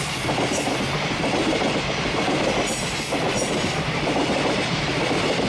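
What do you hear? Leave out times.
A Japanese level-crossing warning bell rings in a steady repeating pattern as a JR Freight EF210 electric locomotive and its long container freight train approach.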